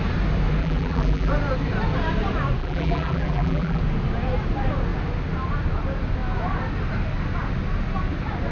Qingdao E. Rd., Taipei City - In convenience stores
In convenience stores, Binaural recordings, Sony PCM D50 + Soundman OKM II